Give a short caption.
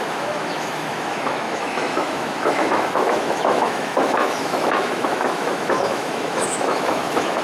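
Steady rushing background.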